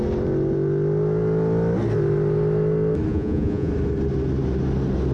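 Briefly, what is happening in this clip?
Inline-four sport bike engine running hard at speed, its pitch climbing and dropping back sharply at gear changes.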